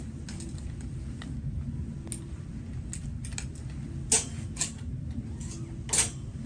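Clothes hangers clicking and scraping along a metal garment rail as hanging abayas are pushed aside and one is pulled out: sharp, irregular clicks, the loudest about four and a half and six seconds in, over a low steady hum.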